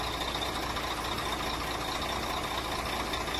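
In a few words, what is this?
truck engine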